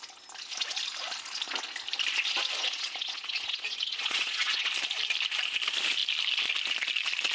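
Peeled boiled eggs, pricked with holes so they don't burst or spatter, sizzling in hot oil in a steel kadhai. The sizzle gets louder about two seconds in as more eggs go into the pan, and a metal spatula clicks and scrapes against the pan as it turns them.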